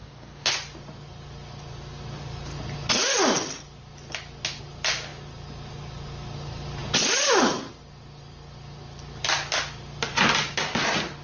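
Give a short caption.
Impact wrench turning a T40 Torx bit through a stack of adapters and an extension, breaking loose the six set screws that hold a starter's nose cone.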